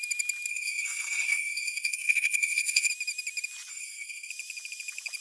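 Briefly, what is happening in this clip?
Dremel 4000 rotary tool running with a steady high whine, the whine pulsing rapidly as its sanding bit is worked against EVA foam.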